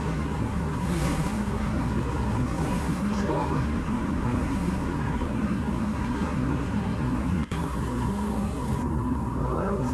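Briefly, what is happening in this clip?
Vehicle engine idling with a steady low rumble.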